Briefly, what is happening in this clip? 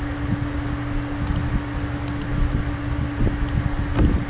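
Steady low background hum, like a computer's fan, with a few faint scattered mouse clicks.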